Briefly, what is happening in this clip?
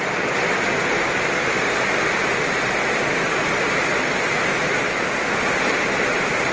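Heavy rain pouring down onto a road and grass verge: a loud, steady hiss of the downpour.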